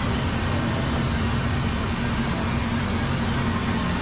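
A steady low rumble with an even hum, like a ride vehicle or machinery running, with no sudden events.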